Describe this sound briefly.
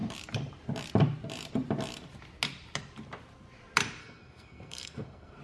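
Hand ratchet wrench clicking in repeated strokes as it backs out the long through-bolts that hold a Mazda 13B rotary engine's housings together, with a few louder sharp clacks of metal.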